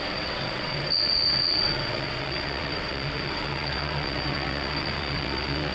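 Three short high-pitched chirps in quick succession about half a second in, over a low steady hum of room noise.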